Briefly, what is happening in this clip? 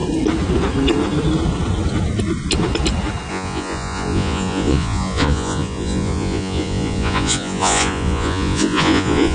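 Macarons being chewed and bitten close to the microphone, with sharp crackles scattered throughout as the crisp shells break.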